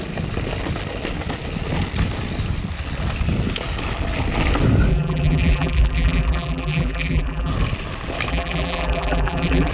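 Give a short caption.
Wind buffeting the microphone of a camera carried on a mountain bike ridden along a dirt singletrack, over a steady low rumble and rattle of tyres and bike on the trail.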